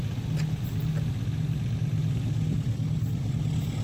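Diesel locomotive approaching, its engine a steady low drone.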